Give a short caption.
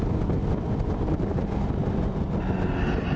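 Car engine running hard, its note rising and falling with the revs, heard from inside the cabin of a car chasing a drift car on a winding road, with steady road and wind noise underneath.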